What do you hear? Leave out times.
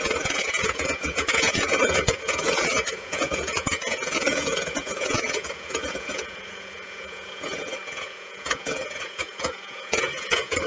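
Electric hand mixer running, its beaters whipping egg whites in a stainless steel bowl, with a steady motor whine and a constant clicking rattle of the beaters against the metal bowl.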